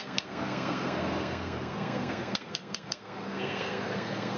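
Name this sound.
dosa griddle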